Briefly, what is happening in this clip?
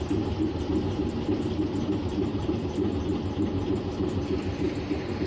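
Diesel locomotive engine idling steadily, a continuous low rumble with no change in speed.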